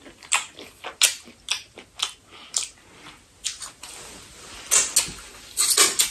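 A person chewing a mouthful of food, with short wet mouth clicks and smacks about twice a second. Near the end come a few louder knocks and rustles.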